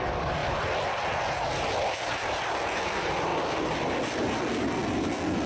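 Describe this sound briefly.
Mitsubishi F-2 fighter jet's single turbofan engine.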